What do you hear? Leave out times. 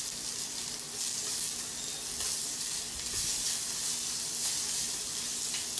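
Chopped onion and capsicum sizzling in hot oil in a stainless steel kadai, stirred with a spatula that scrapes against the pan now and then.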